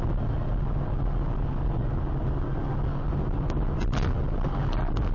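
Heavy, overloaded road and engine rumble inside a moving car's cabin, picked up by a dashcam microphone, with a few sharp clicks or knocks in the second half.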